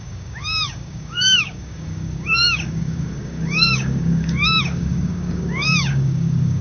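Newborn kittens crying: six short, high-pitched mews, each rising and falling in pitch, spaced about a second apart.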